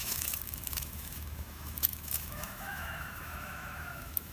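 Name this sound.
rooster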